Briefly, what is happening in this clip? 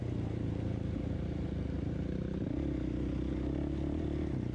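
Sport ATV engine running steadily while the quad is ridden along a rocky dirt trail, heard close up from the rider's seat.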